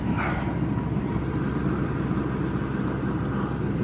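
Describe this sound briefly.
Ford Excursion's 6.8-litre V10 idling, heard close at the tailpipe: a steady exhaust rumble with an uneven, spitting and sputtering note. The mechanic puts the roughness down to the valves and to an idle air control valve that seems to want to shut itself off.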